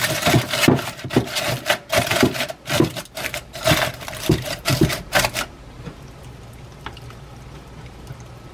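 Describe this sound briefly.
Sheet of silicone-coated non-stick aluminium foil being crinkled and pressed by hand into an air fryer basket.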